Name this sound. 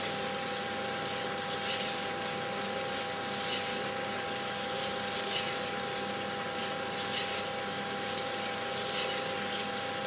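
hum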